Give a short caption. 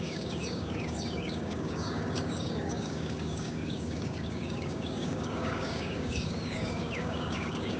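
Newborn puppies giving a few faint high squeaks while the mother dog licks them, over a low steady hum.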